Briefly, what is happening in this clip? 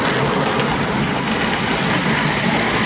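OO gauge model diesel locomotive and wagons running along the track.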